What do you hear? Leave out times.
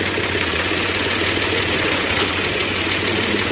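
Tractor's diesel engine running steadily at low speed, close by, with a fast even beat and no change in pace.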